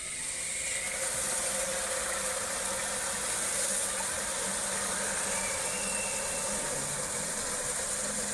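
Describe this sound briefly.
Water running from a hose into the plastic water tank of an ultrasonic humidifier.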